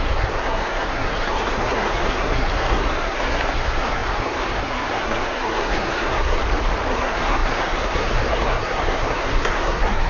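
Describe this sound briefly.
Shallow mountain river rushing over rocks and riffles: a steady rush of water, with a low rumble that comes and goes.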